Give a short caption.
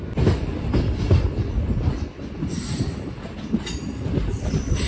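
Konkan Railway MEMU electric train running on the track, a heavy low rumble with rail clatter and knocks. Several brief high-pitched squeals cut through it.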